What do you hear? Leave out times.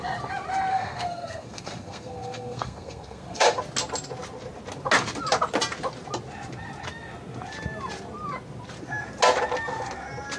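Chickens clucking, with five sharp knocks spread through.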